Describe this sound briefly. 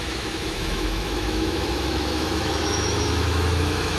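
Articulated city bus driving past on a rain-soaked street: engine drone with tyres hissing on the wet road over steady rain.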